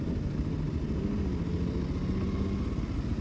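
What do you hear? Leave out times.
Kawasaki KLX250S single-cylinder four-stroke engine running at low speed, its revs rising and falling several times, with other motorcycles' engines running close by.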